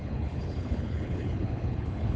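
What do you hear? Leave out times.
Freight train cars rolling past close by: a steady rumble of steel wheels on rail.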